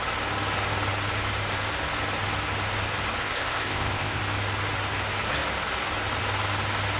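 Steady low hum with an even hiss underneath, unchanging throughout: background noise of the room picked up by a phone microphone.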